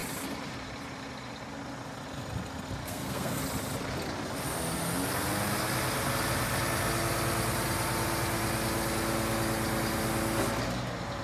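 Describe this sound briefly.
Scania G440 truck's six-cylinder diesel running under load while its hydraulic hook-lift arm is lowered and folded back onto the chassis, with a steady hiss and tones from the hydraulics.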